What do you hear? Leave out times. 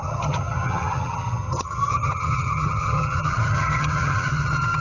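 Electric bike ride played back fast.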